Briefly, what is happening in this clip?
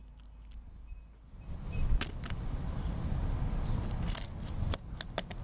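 A great tit landing on a plastic feeding tray close to the microphone and pecking at sunflower seeds.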